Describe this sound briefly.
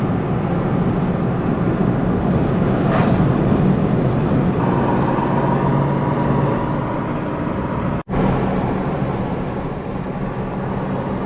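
Toyota Tacoma pickup driving at highway speed: steady engine and road noise heard through the vehicle.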